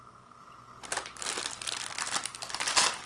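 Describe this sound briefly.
Thin plastic cracker sleeve crinkling and rustling as it is handled and Ritz crackers are tipped out of it into a bowl, in two long stretches of crackling. A single sharp knock stands out between them.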